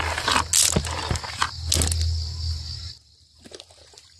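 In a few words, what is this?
handling noise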